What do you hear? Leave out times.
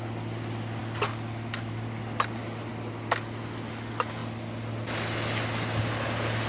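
Large knife chopping bamboo poles.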